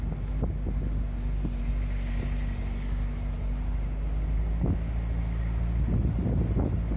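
Vehicle engine running steadily, heard from inside the moving vehicle, with wind rushing past and scattered knocks and rattles that come more often near the end.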